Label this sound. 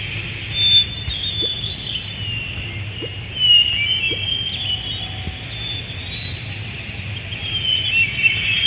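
birds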